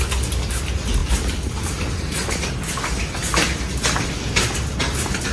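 A dog's claws clicking and light footsteps on a hard store floor: irregular soft ticks over a steady low hum.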